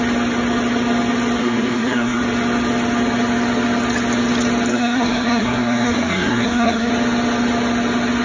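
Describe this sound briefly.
Electric potter's wheel running at a constant speed, its motor giving a steady hum.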